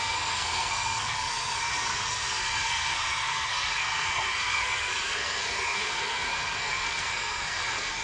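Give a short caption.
Remote-control excavator's electric drive motors and gearing whining steadily as it crawls along towing a line of toy trucks.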